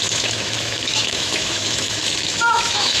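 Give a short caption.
Egg-coated potato fritters (perkedel kentang) sizzling and crackling as they deep-fry in hot oil in a wok. A metal spatula clinks against the pan as they are turned.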